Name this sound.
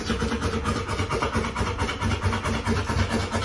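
dog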